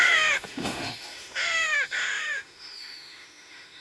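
Crow cawing, harsh and loud: one caw at the start, then two more back to back about one and a half seconds in.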